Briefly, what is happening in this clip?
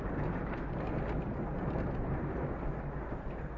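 Tall dry grass and weeds rushing and scraping against the body of a Škoda Felicia as it pushes through them, heard from inside the cabin over the low drone of the engine. The rushing swells and fades several times.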